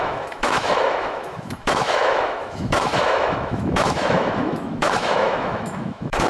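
A string of pistol shots fired one at a time, about one a second, each sharp crack followed by a fading echo.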